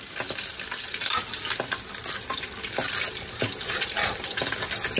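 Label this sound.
frying oil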